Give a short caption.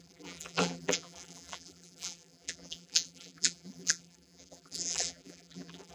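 A person chewing and smacking while eating rice and chicken curry by hand. The sound comes as irregular short, sharp clicks and smacks.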